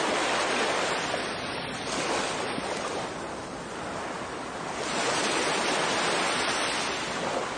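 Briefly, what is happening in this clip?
Small waves breaking and washing up a sandy beach.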